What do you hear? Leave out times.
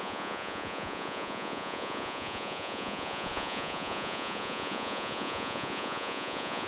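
A mountain stream running over rocks and small cascades: a steady, even rush of water.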